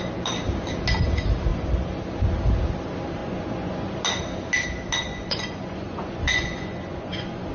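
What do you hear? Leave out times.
Metal spoon clinking against a ceramic plate and glass baking dish as grated cheese is scraped off the plate: about a dozen sharp, ringing taps at irregular intervals.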